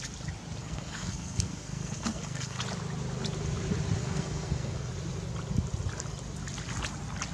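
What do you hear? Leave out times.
Sloshing and splashing of shallow muddy water as someone wades and gropes through it by hand.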